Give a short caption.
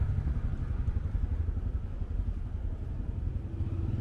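Street traffic: car and motor-scooter engines running and passing close by.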